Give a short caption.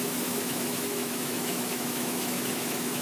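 Coffee processing machine running steadily: an even mechanical noise with a constant motor hum underneath.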